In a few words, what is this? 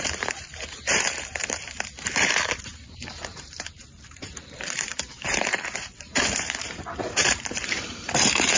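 dry leaves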